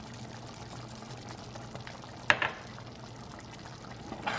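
Thick rice porridge bubbling at a simmer in a stainless steel pot, with one sharp click about two seconds in. Near the end a wooden spoon goes into the pot to stir, giving a short scraping swell.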